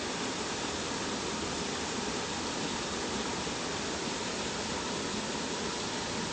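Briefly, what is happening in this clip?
Waterfall running steadily: a constant, even rush of falling water with no breaks.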